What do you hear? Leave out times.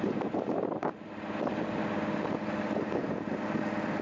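Wind on the microphone and knocking as the rear doors of a refrigerated box body are handled.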